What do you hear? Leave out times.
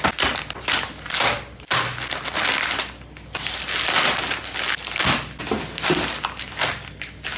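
Plastic grocery packaging crinkling and rustling as packs of noodles, nappies and other bagged goods are picked up and stacked on a kitchen counter, with a few knocks as items are set down.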